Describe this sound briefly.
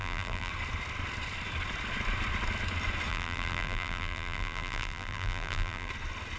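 Dirt bike engine running steadily at low speed over a rough rocky trail, heard on a helmet-mounted microphone with a heavy low rumble and scattered clicks and knocks.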